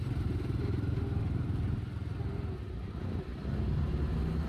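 Small motorcycle-type engine running steadily close by while under way, easing slightly around the middle and picking up again.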